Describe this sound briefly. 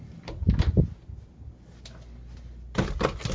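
Irregular rustling, crinkling and light knocks.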